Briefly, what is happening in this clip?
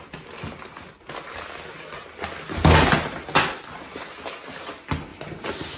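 Deflated G&G Balto vinyl inflatable toy being unfolded and handled, its plastic sheeting crinkling and rustling in irregular bursts with clicks. A few dull thumps.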